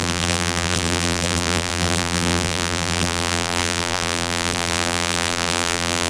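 Loud, steady hiss of static from the analog FPV video link's audio channel as the radio signal breaks up and is lost. The hiss drops sharply near the end.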